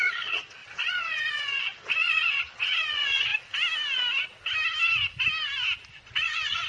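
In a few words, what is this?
game call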